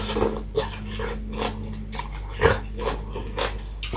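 Close-up eating sounds: a mouthful of spicy som tam with khanom jeen rice noodles and crisp raw vegetables being sucked in and chewed, with a string of irregular wet clicks and crunches, the loudest about two and a half seconds in.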